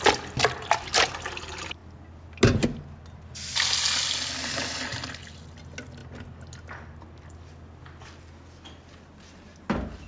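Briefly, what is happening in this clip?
Tap water running in a stainless steel sink as beef parts are rinsed and water is run into a metal pot of the meat, broken by sharp knocks and clanks of the meat and pot being handled.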